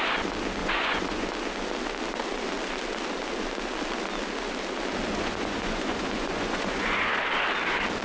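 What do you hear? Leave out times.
Steady hiss of an old film soundtrack.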